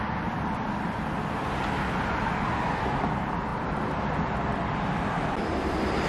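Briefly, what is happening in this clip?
Street traffic noise: cars passing on a road as a steady rushing rumble.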